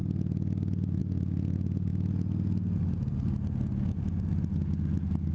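Harley-Davidson V-Rod Muscle's V-twin engine with Vance & Hines slip-on exhausts, running steadily under way at low speed, heard from a microphone inside the rider's helmet. The engine note changes about two and a half seconds in.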